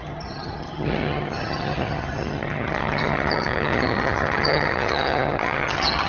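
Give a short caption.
Table tennis rally.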